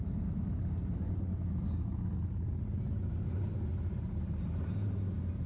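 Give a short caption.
Can-Am side-by-side's engine running steadily at parade speed, heard from a camera mounted on the vehicle.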